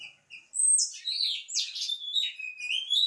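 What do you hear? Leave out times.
House finch singing long phrases of rapid warbles and chirps, some ending in buzzy trills, with brief pauses between phrases. The owner takes the singing for a sign that the bird is ready to mate.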